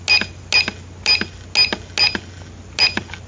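ProMark VR drone's camera tilt motor stepping in a string of short, high buzzy chirps, about two a second, as the camera angle is changed. This buzz is the motor noise the camera keeps making after an angle change until it is reset.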